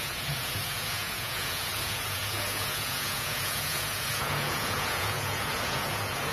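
Grated papaya and sugar sizzling steadily in hot ghee while being stirred in a nonstick pan with a wooden spatula, the sugar melting into syrup.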